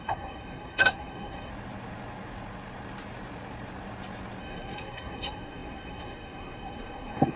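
Kitchen utensils clinking and scraping over a steady low hum. A sharp, briefly ringing clink about a second in comes as stew is tipped from a frying pan into a ceramic bowl. Light ticks follow as chopsticks work egg crisps off a wire-mesh strainer, and a short falling squeak comes near the end.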